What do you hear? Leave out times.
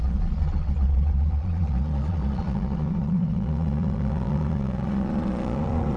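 Ford 460 big-block V8 in an '85 F-250, straight-piped true dual exhaust with no mufflers or cats, run through 5-inch stacks, heard from inside the cab.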